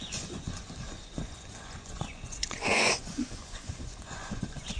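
Hoofbeats of a galloping horse and a running bull on a dirt arena, heard as scattered dull thuds. A short, loud rush of noise comes about three seconds in.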